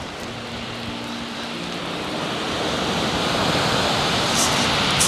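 Surf breaking on a shingle beach, the wash swelling louder about halfway through as a wave comes in, with wind on the microphone. A few faint clicks near the end.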